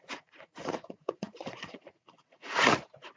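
Cardboard toy box being pulled open and handled: irregular rustling, crunching and scraping of cardboard, with a louder scrape about two and a half seconds in.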